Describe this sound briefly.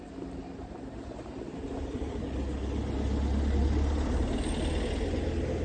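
A heavy motor vehicle driving past on the street.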